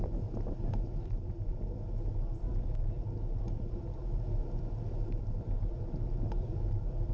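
Steady wind rumble on the microphone of a camera riding on a moving bicycle, mixed with tyre noise from the road. A few faint clicks come through.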